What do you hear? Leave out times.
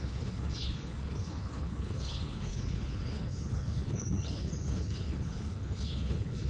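Domestic cat purring steadily as its head is scratched, with short bird chirps scattered in the background.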